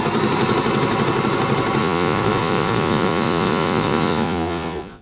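Janome My Style 20 sewing machine running steadily, sewing a three-step zigzag in the stretch-stitch setting, so the fabric feeds forward and back to form a lattice stitch. The motor slows and stops about four and a half seconds in.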